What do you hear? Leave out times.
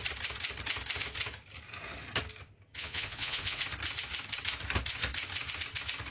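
Rapid manual typing on a 1958 Adler Special typewriter: fast runs of sharp key strikes broken by a few short pauses.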